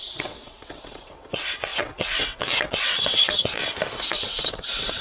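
Scattered clicks, taps and scraping of plastic fittings and PVC fabric as an inflatable kayak accessory and its hand-pump hose are handled, growing busier after the first second or so.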